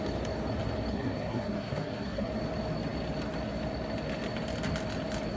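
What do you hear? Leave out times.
An N scale model switcher locomotive running along the track with a string of tank cars. It makes a steady, even whine of its small motor and wheels.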